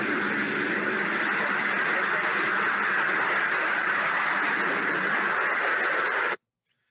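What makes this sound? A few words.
rocket launch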